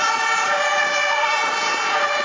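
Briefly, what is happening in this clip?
Sirens of several fire engines in a convoy sounding together out of step, each stepping back and forth between a high and a low note, over vehicle engine and road noise.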